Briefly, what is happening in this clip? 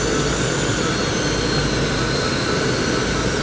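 Steady whirring hum of the electric blower fans that keep the inflatable lawn decorations inflated, with a faint high whine drifting slowly lower.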